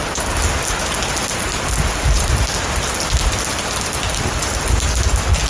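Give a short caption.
Steady rain falling, an even hiss with sharp taps of individual drops landing close by.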